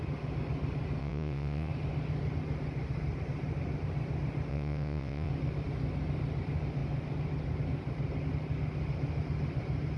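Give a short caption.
Steady low drone of a ship's engines with rushing wind and sea noise, heard on board.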